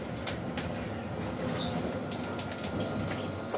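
Montpellier line 1 tram running along the track, heard from on board: a steady rumble with scattered clicks of the wheels over the rails, and a faint steady whine.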